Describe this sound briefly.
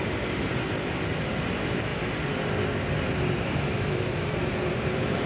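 Boeing 787-9's twin Rolls-Royce Trent 1000 turbofans at takeoff thrust during the takeoff roll: a steady jet roar with a faint whine.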